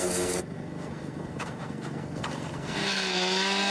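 Snowmobile engine running at speed, cut off abruptly under a second in. After a quieter, rougher stretch, a gas-powered ice auger runs with a steady buzz from about three seconds in, drilling a test hole through lake ice.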